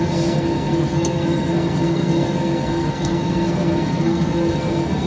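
Airbus A321 cabin noise at a window seat over the wing: the jet engines idling while the plane rolls slowly on the ground, a steady hum with a low tone that pulses on and off rapidly.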